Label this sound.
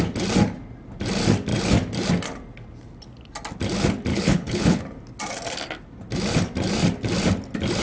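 sewing machine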